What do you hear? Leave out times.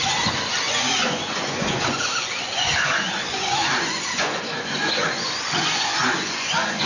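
Radio-controlled short course trucks racing on a dirt track, their motors whining as the pitch shifts up and down, with a few short knocks as trucks land or strike the track edges.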